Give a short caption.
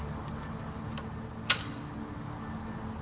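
A few light, sharp metallic clicks as a small sheet-metal cover is handled and fitted against the reciprocator and bearing of an embroidery machine head.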